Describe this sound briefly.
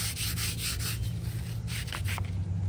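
Hand brush scrubbing a stone grave marker in fast back-and-forth strokes, stopping briefly several times.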